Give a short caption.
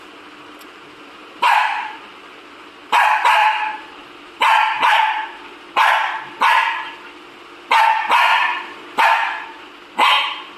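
Small dog barking repeatedly.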